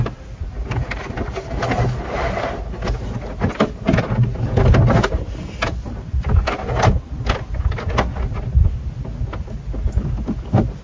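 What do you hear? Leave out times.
Hands handling and fitting wires and connectors: scattered light clicks, taps and rustling.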